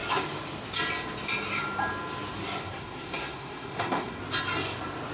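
A spatula stirring food in a hot pan, scraping and clanking against it several times with short metallic rings, over a steady frying sizzle.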